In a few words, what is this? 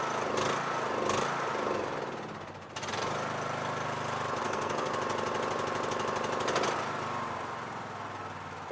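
lawn tractor engine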